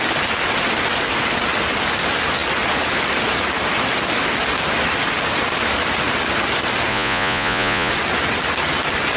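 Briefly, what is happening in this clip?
Steady rain, an even hiss with scattered light drop ticks.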